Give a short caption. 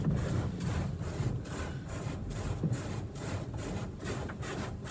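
Foam-cloth brush strips of an Autec Evolution soft-touch car wash slapping and rubbing across the car, heard from inside the cabin.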